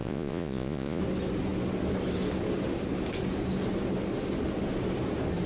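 Steady low rumble of room noise with a constant hum, and a single faint click about three seconds in.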